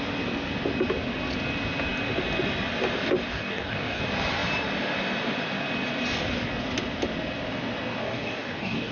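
A few short metal clicks and taps as a diesel heater's small exhaust muffler is handled and fitted onto its pipe, the loudest about three seconds in, over a steady rushing noise in the background.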